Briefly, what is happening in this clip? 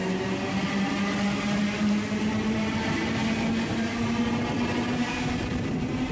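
Sydney Waratah Series 1 double-deck electric train accelerating away from a platform, its traction motors whining in several tones that climb steadily in pitch over a rumble of wheels.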